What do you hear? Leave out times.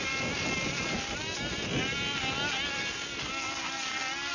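Petrol lawn mower engine running under load while cutting tall, overgrown grass, its pitch wavering up and down as the load changes.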